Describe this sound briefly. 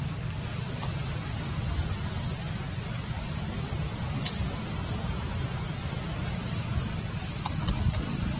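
Steady high-pitched drone of an insect chorus, with a low rumble underneath and a few short rising chirps.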